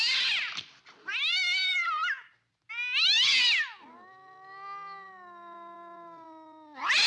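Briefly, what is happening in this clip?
Cats meowing loudly: six drawn-out meows that rise and fall in pitch.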